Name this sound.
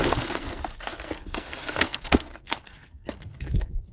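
ice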